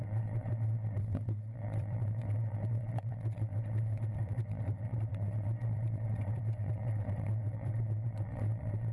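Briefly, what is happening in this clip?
Loud, steady low rumble of wind and road vibration on a handlebar-mounted GoPro Hero 2 as a bicycle rides along a wet road.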